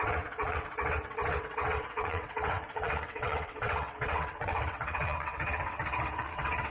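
Engine chugging, about two even beats a second, settling into a steadier, faster run about four and a half seconds in.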